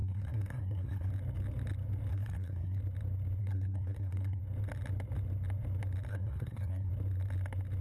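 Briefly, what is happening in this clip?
Steady low rumble of wind buffeting and road vibration picked up through a seat-post-mounted GoPro camera on a moving bicycle, loud and unbroken.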